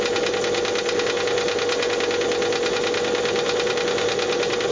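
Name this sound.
drill press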